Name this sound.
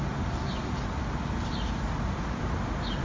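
bird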